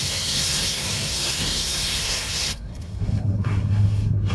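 Aerosol parts cleaner spraying in one continuous hiss onto the oily pinion end of a Ford 8.8 rear axle, degreasing around the leaking pinion seal; the spray cuts off about two and a half seconds in.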